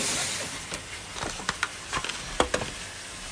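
Packaging being handled: a brief rustle of the box, then a few light knocks and taps as a cylindrical gift tube is lifted out and set down on a wooden table, the loudest knock about two and a half seconds in.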